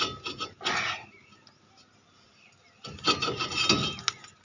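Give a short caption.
A rusty Ford Ranger front brake rotor being worked back and forth by hand and pulled off its hub: metal scraping and grating in irregular bursts with small knocks and clicks.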